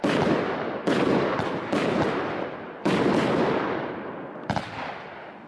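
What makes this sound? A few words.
fireworks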